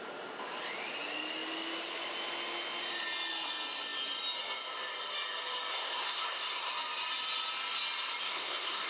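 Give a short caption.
Circular saw with a Metal Devil steel-cutting blade. Its motor spins up with a rising whine.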